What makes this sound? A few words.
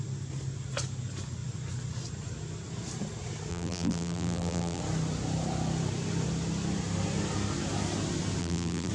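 vehicle engine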